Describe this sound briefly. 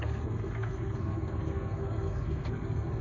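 Low, steady engine drone from a salvage vessel manoeuvring at close quarters.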